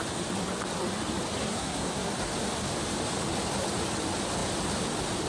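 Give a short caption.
Steady rush of river water running over rocks and small cascades.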